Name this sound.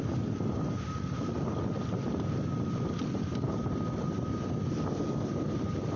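vehicle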